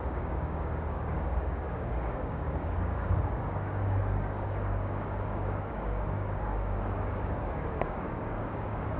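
Steady street ambience: road traffic running past with a low engine drone, and a crowd talking in the background. A single sharp click about eight seconds in.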